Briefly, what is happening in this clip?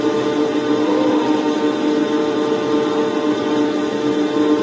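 Steady electrical hum of a running appliance, several held tones that do not change.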